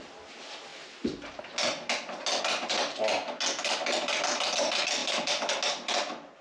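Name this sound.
tree stand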